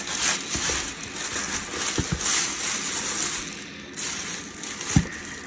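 Clear plastic bag crinkling and rustling as a sneaker is pulled out of it in a cardboard box, with a few dull thumps, the loudest near the end.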